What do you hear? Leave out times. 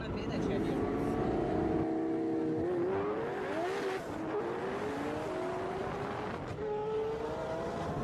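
A highly tuned sports car engine at full-throttle acceleration, heard from inside the cabin. Its pitch climbs slowly again and again as it pulls through the high gears, over steady wind and road noise.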